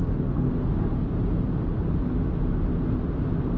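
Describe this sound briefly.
2024 Audi A3 Sportback 1.5 TFSI, a turbocharged four-cylinder petrol car, driving at speed on a motorway. There is a steady rumble of tyre and wind noise over a low engine hum, with a faint hum-tone that comes and goes.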